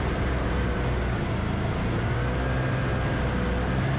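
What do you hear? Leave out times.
1979 Scorpion Whip snowmobile's Cuyuna 440 two-stroke engine running steadily under way.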